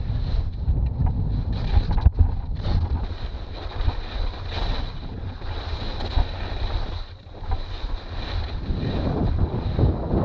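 Wind buffeting the microphone of a skier's body-worn camera during a downhill run, with skis scraping over hard-packed snow. The rumble eases briefly a little past halfway, then picks up again.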